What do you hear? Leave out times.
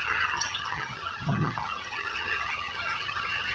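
Heavy rain falling steadily on trees, leaves and wet ground, a dense even hiss.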